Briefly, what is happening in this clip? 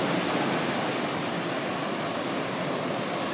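Ocean surf breaking and washing up a sandy beach.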